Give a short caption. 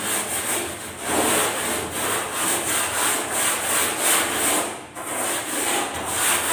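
A Styrofoam boat hull being hand-sanded with a sanding block, rubbed back and forth in repeated rasping strokes.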